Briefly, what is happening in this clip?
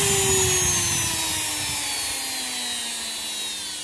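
Electric angle grinder shaping carved wood: a high motor whine that sags in pitch each time the disc bites and recovers as it is eased off.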